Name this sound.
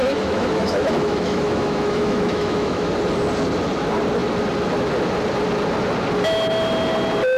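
vehicle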